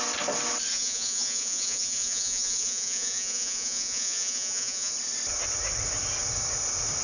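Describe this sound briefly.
A steady, high-pitched chorus of insects chirring outdoors.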